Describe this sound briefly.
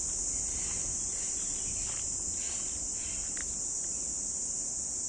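Dense insect chorus: a steady, high-pitched shrill drone that holds without a break.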